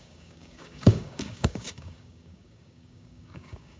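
A paperback picture book being handled: a thump about a second in, followed by a few quick paper rustles and taps.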